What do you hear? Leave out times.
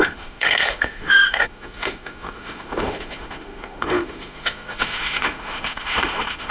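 Scattered clicks, knocks and clinks of metal and plastic parts handled on a steel bench: a brake master cylinder with a plastic fluid reservoir being fitted to a vacuum brake booster and its nuts done up with a spanner.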